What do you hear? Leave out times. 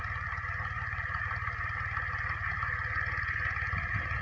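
Farm tractor's diesel engine running steadily under load as it pulls an implement across a ploughed field, slowly growing louder as it approaches.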